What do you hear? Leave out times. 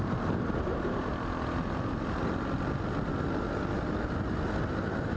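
Racing kart engine heard from on board, running hard around the track: its pitch climbs gradually along each straight and drops as it slows for a corner, over and over.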